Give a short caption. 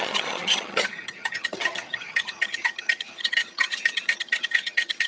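Milk poured in a thin stream into green tea in a glass measuring cup.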